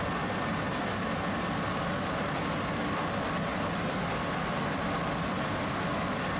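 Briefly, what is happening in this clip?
Hwacheon Hi-M G1 graphite vertical machining center milling graphite pins.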